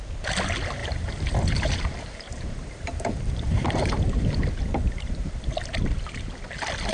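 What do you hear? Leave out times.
Wind buffeting a kayak-mounted camera's microphone, with water slapping and splashing and the clatter of handling as a hooked spurdog is played and brought alongside the kayak.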